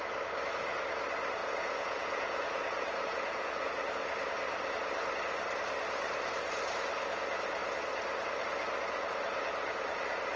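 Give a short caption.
Steady mechanical hum of JR Freight EF210 electric freight locomotives at a standstill or moving slowly, with no rise or fall in pitch.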